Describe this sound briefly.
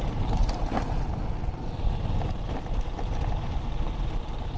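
Vehicle driving steadily on a dirt track: a loud, continuous low rumble of engine and road noise.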